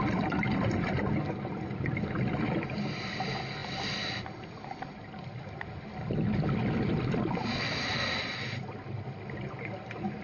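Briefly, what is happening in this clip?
Scuba diver breathing through a regulator underwater.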